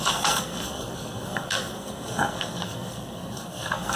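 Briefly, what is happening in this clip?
Checked cotton fabric being folded and smoothed by hand on a tabletop, with a paper pattern laid on it: soft rustles and scattered light taps.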